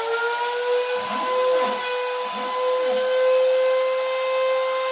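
CNC router spindle motor running at a steady high whine as it plunges to drill a hole, with a few short rising-and-falling tones underneath between about one and three seconds in.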